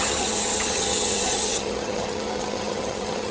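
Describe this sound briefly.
Powered arthroscopic burr running steadily while it shaves bone at the femoral head-neck junction: a constant motor hum with a fixed whine and a high hiss.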